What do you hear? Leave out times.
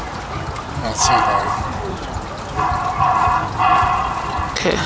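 A recording played through a small outdoor push-button speaker box.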